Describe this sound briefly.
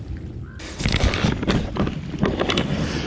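Water splashing and sloshing against a plastic kayak hull as a largemouth bass is held by the lip in the water for release.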